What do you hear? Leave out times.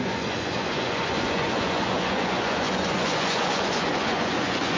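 Intermodal freight cars loaded with trailers and containers rolling past at speed: a loud, steady noise of steel wheels on the rails.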